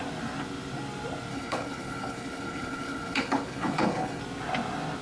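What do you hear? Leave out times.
Zenith XBV713 DVD/VHS combo's VCR tape transport shifting from rewind to play: a faint steady whir under about half a dozen sharp mechanical clicks from the front-panel buttons and the mechanism engaging.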